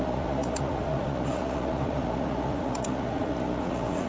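Two computer mouse clicks, about half a second in and about three seconds in, each a quick press-and-release pair, over a steady low hum.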